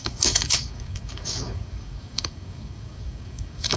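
Hard plastic SGC graded-card slab clicking as it is handled and turned over in the fingers: two sharp clicks about half a second in, a few faint ticks after, and a cluster of clicks near the end.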